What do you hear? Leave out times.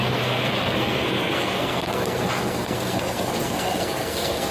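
Spring water pouring in a steady stream into a 20-litre water canister being filled.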